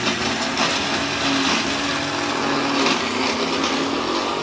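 Philips electric mixer grinder running, its motor whirring steadily as it grinds grated coconut and poppy seeds with a little water into a chutney paste.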